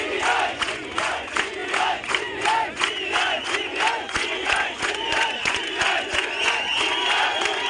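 A large crowd chanting slogans in unison, with clapping in a steady beat of about three claps a second.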